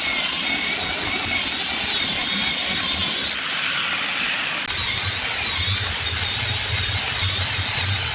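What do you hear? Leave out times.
A few knocks.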